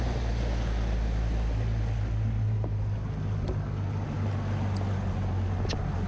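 Outboard motor running steadily as the boat moves under way, with water rushing along the hull and wind on the microphone.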